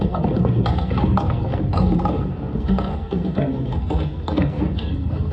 Old Town, Klausenburg, Rumänien - Cluj, Cilelele Clujuli, french performance group point of view
At the street during the Cluj City Festival Cilele 2014. The sound of the french performance group - scena urbana - point of view.
/276204512560657/?ref=22
international city scapes - field recordings and social ambiences
Cluj-Napoca, Romania, 25 May 2014, 18:10